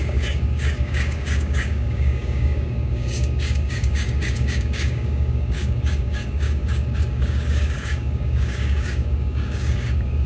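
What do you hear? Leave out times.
Double-edge safety razor with a Dorco PL-602 blade scraping through lathered stubble.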